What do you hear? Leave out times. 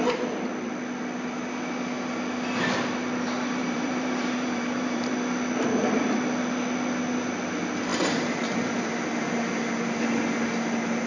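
Double-wire chain link fence weaving machine running, a steady mechanical hum with a high whine, broken by several sharp clacks at uneven intervals as it weaves the wire mesh.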